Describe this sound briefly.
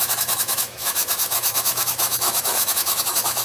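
Cotton scrubbing quickly back and forth over a circuit-board memory chip, cleaning away flux residue after soldering.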